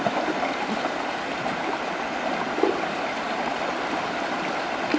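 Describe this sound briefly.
Steady rushing of flowing river water.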